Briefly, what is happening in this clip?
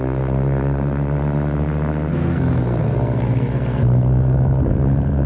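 Single-cylinder motorcycle engines of a Honda CB150F and a Yamaha YBR125 at full throttle in a drag race.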